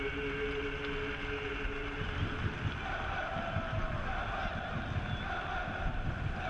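Singing over the stadium sound ends on a long held chord about two seconds in, followed by a murmur of voices. Wind rumbles on the microphone throughout.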